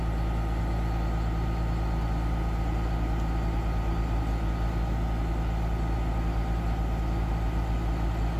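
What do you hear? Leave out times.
Heavy diesel engine of earthmoving equipment running steadily at low revs, a deep even rumble.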